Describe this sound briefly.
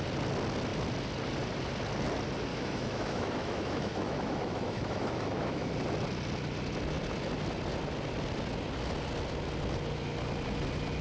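Buell XB12Scg's air-cooled V-twin engine running under way, buried in heavy wind rush on the helmet-mounted microphone.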